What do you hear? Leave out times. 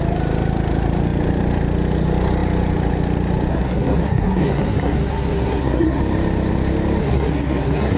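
Small go-kart engine running hard, heard from on board the kart, its pitch rising and falling with the throttle through the corners.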